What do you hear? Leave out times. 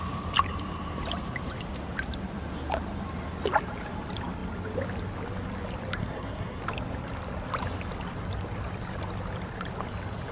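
Water trickling steadily, with scattered sharp drips.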